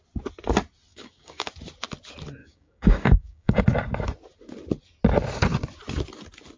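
Stack of paper index cards being handled and shuffled: papery rustling and sliding in several bursts with short pauses between them.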